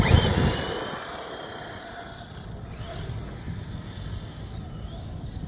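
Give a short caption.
Electric RC monster truck's brushless motor (Arrma BLX185 on a 4S LiPo, in a Tekno MT410) whining under hard throttle. The tyres scrabble through loose dirt.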